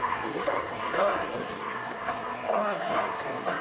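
A dog whining and yipping, over people talking.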